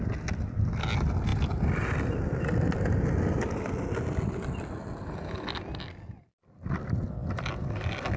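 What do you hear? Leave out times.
Skateboard wheels rolling over rough asphalt: a steady rumble with scattered clacks and knocks of the board.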